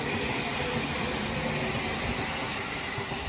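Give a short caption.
Electric commuter train of the JR Musashino Line running past along the platform, its wheels and running gear rumbling on the rails.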